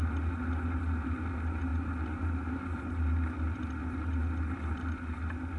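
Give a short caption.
Bicycle ride heard through a bike-mounted camera's microphone: a steady heavy low rumble of wind and road vibration.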